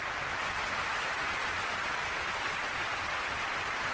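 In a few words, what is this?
applause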